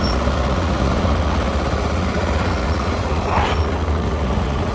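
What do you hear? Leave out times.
Motorcycle engine running steadily at low speed, a low even hum.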